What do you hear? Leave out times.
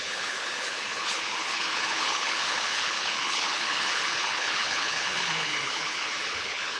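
Handheld hair dryer blowing steadily on hair.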